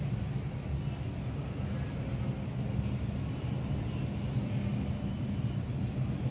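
Steady low rumble and hum of an underground subway station, with a subway train standing at the far platform. The level holds steady, with no train pulling in.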